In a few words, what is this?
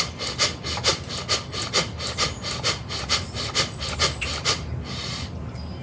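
breathing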